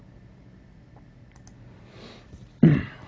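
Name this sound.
mouse click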